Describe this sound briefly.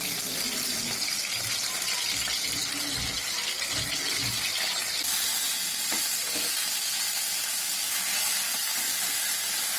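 Whole pomfret shallow-frying in hot oil in a kadai over a high gas flame: a steady, even sizzle.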